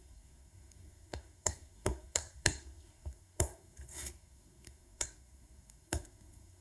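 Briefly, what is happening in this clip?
Metal spoon clinking and tapping against a ceramic bowl while stirring a thick chutney.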